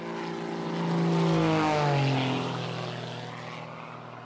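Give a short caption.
Propeller airplane flying past.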